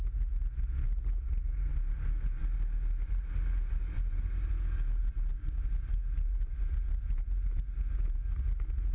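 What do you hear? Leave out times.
PGO 500i off-road buggy's engine running steadily under way on a rough, muddy trail, heard from the cockpit, with a heavy low rumble.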